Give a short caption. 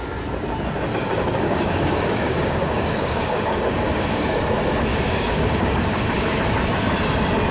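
Horn of a CSX SD40-3 locomotive sounding long blasts as the train approaches.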